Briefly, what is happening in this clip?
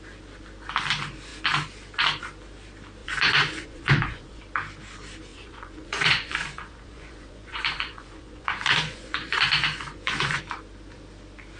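Small paint roller rolling white paint onto a wooden cupboard, making short rubbing strokes that come irregularly with pauses between them.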